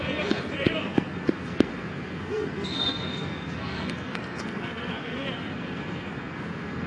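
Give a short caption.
Pitch-side sound of a football match with no crowd noise to speak of: players shouting to each other over a steady background hiss.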